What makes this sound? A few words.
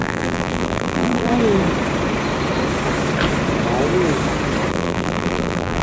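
traffic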